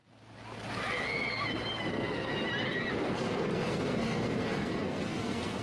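Surf washing onto a beach in a steady rush, with wind on the microphone; the sound fades in over the first second. A few high sounds that bend in pitch come in from about one to three seconds in.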